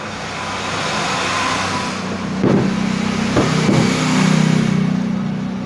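A motor vehicle going by: a rushing noise swells over the first couple of seconds, then a low engine hum holds through the second half, with a few knocks around the middle.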